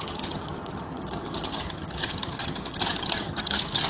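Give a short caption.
Plastic instant-noodle seasoning sachets crinkling and tearing as they are opened and handled.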